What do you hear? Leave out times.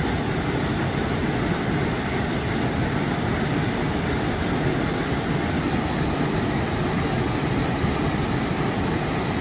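Waterfall cascading over rock close to the microphone: a steady, unbroken rush of falling and churning white water.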